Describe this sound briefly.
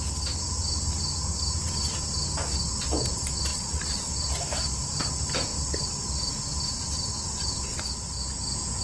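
Insects singing in a steady high-pitched chorus.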